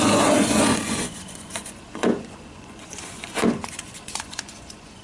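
Rubbing and rustling handling noise for about a second, then two sharp clicks about a second and a half apart, with a few fainter ticks.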